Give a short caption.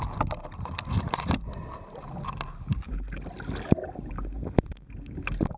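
Underwater sound heard through a camera housing.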